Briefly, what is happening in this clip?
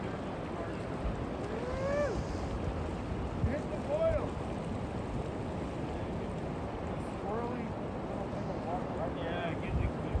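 Steady rush of a river's whitewater pouring over a play wave, with faint distant voices calling out now and then. A few brief low bumps of wind hit the microphone.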